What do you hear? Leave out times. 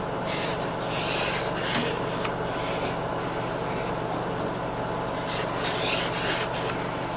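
Pages of an Ogmai stone-paper sketchbook rustling as cotton-gloved hands turn and smooth them: scattered soft swishes and rubs.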